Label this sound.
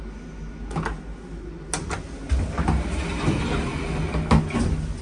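elevator button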